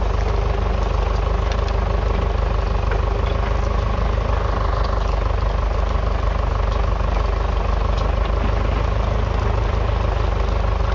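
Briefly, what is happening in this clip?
1959 Fordson Power Major's 3.6-litre four-cylinder diesel engine running steadily under load as the tractor pulls a three-furrow mounted plough through the soil.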